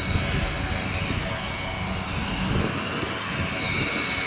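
Cessna 208 Caravan's Pratt & Whitney PT6A turboprop engine running at high power for takeoff, a steady whine over a broad rush that grows louder toward the end.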